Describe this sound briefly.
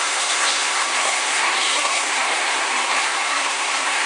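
Toilet-roll log cutting machine running: a steady, loud mechanical noise with no breaks.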